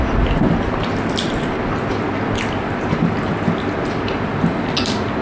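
Fingers mixing and squishing rice with fish curry on a plate: soft wet squelches with a few small scattered clicks.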